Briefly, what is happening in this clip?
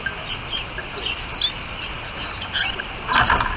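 Small finches calling faintly: scattered short high chirps and a few falling whistled notes.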